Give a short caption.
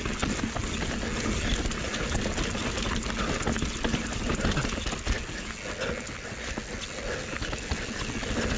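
Mountain bike rolling down a dirt forest singletrack: steady tyre noise on the dirt, with the chain and bike parts rattling in many small knocks over the bumps.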